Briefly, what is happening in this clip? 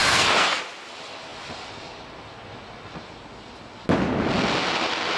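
Primed Deutschland firework rocket.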